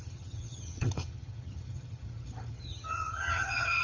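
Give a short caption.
Outdoor village ambience.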